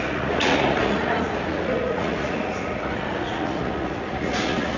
Torbogen, Salzburg, Österreich - In einem Torbogen
Eine Touristengruppe kommt vorbei und lauscht einer Reiseleiterin.